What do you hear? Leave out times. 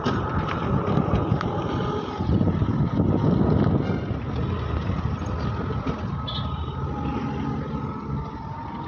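Road traffic heard from a moving e-rickshaw: steady motor and road noise, with short horn toots from vehicles several times.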